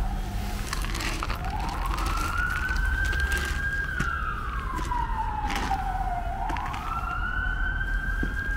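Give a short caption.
An emergency-vehicle siren sounding a slow wail: its pitch rises quickly, holds for a moment.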